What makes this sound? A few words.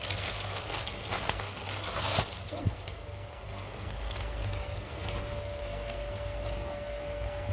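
plastic packaging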